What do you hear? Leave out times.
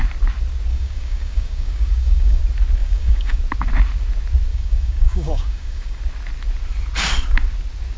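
Helmet-camera audio on a rock climb: a steady low rumble of wind on the microphone, with scattered short clicks and scrapes of climbing gear and hands on the rock, and the climber's breathing.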